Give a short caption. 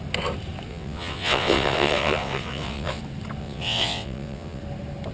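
A hooked salmon thrashing and splashing at the water's surface beside a kayak as it is brought to the net.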